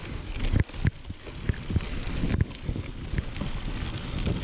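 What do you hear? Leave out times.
Mountain bike riding fast along a dirt singletrack: the tyres rumble over the ground and wind rushes over the microphone. Sharp knocks come now and then as the bike hits bumps.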